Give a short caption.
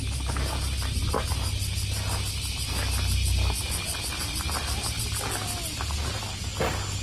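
Cicadas buzzing in a steady, fast-pulsing chorus, with a low hum underneath and a few sharp clicks.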